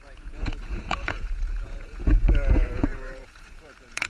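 A few sharp knocks and low rumbling bumps on a kayak as the camera mounted on it is moved, with the heaviest bump about two and a half seconds in.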